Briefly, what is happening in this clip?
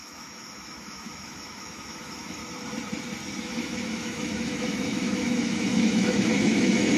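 Electric multiple-unit passenger train approaching and running in alongside the platform.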